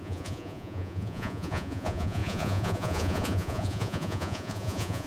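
Domestic pigeons cooing, a low rolling sound that swells about two seconds in.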